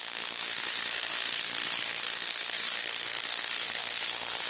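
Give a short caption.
Milwaukee M18 stubby 1/2-inch cordless impact wrench hammering steadily as it drives a 6-inch lag screw down into a log round.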